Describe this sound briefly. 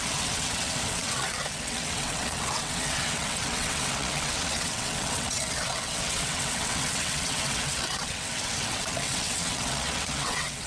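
Chicken wings sizzling in a thick, reducing honey sauce in a stainless steel wok, with a metal spatula scraping and knocking against the pan now and then. A steady low rumble runs underneath.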